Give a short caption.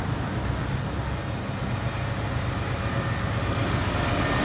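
Heavy diesel trucks in a convoy driving past on a road, with engines running and tyre noise.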